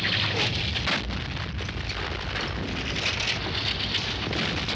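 Dense, continuous battle noise: rapid gunfire crackling over a heavy low rumble of shellfire.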